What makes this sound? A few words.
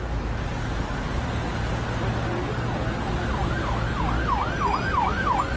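siren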